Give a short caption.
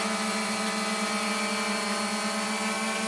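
Multirotor drone's electric motors and propellers humming steadily as it hovers in loiter, a buzzing drone made of several tones at once.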